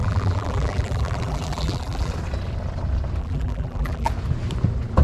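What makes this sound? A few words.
boat motor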